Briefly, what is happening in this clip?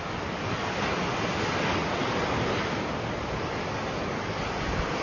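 Ocean surf breaking and washing up onto a sandy beach.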